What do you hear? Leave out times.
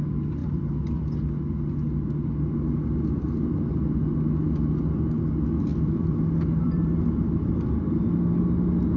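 Boeing 737-800's CFM56-7B jet engines heard from inside the cabin, spooling up toward takeoff thrust.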